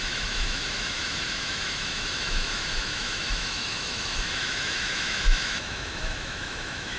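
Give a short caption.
Water rushing down a stepped concrete weir, heard as a steady hiss. A few short low thumps sound over it.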